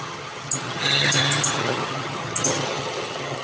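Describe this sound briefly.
Computer mouse clicks, scattered and irregular, some in quick pairs, over a low steady hum.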